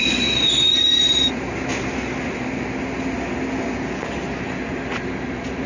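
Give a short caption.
Passenger train at a station platform, with a steady low drone.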